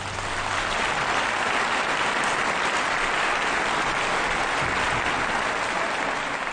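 Audience applauding in a concert hall just after an orchestra's last chord dies away. The clapping builds quickly, holds steady, then fades out near the end.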